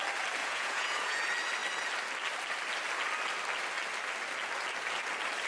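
Audience applauding steadily at the end of a sung duet.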